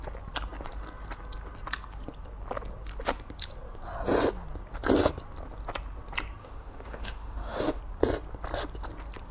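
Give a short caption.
Slurping and chewing of soft oat-flour noodle rolls (youmian kaolaolao) from a chili-oil broth, as wet sucking, smacking and mouth noises.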